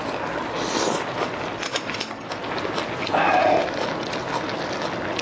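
Eating at a table: spoons and chopsticks clicking against bowls and slurping of fish stew, over the steady hiss of a portable gas burner under the stew pot. There is a louder short slurp about three and a half seconds in.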